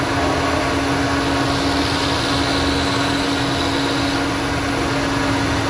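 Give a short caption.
Bridgeport milling machine running on its variable-frequency-drive motor.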